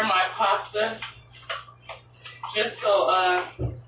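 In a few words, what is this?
people talking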